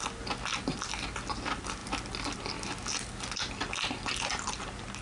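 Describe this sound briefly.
Close-miked crunching and chewing of extra-crispy fried chicken: many sharp crackles as the breading is bitten and chewed.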